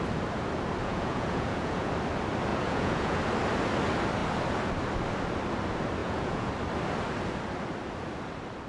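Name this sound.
rushing noise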